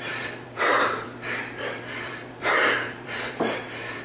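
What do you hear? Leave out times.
A man breathing hard and rhythmically while swinging a 40 kg kettlebell.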